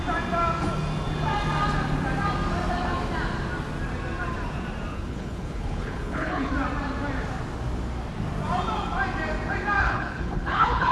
Zhongshan S. Rd., Taipei City - Protests
Labor protest, Sony PCM D50 + Soundman OKM II
中正區 (Zhongzheng), 台北市 (Taipei City), 中華民國, 1 May 2012